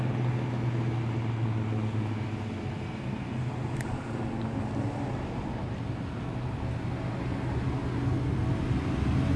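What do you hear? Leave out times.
Modified street cars' engines running as they drive out in a line, with a steady low engine note.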